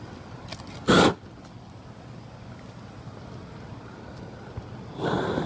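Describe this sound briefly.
Propane roofing torch burning with a loud, steady rushing sound as it heats a torch-down roofing membrane on a chimney crown.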